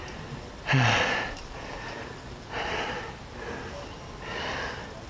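A climber breathing hard after a strenuous move. There is a voiced sigh about half a second in, falling in pitch, then about three breathy exhales roughly a second apart.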